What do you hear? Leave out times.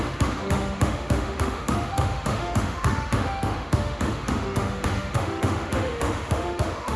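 Two basketballs dribbled at once on an indoor sports-court floor.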